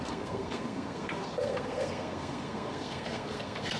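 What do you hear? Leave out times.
Kitchen utensils at work: a few sharp knocks and clinks of a knife and utensils against a wooden chopping board and metal pots.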